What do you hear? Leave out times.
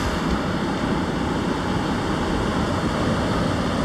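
Steady wash of surf breaking and running up a sandy shore, with wind rumbling on the microphone.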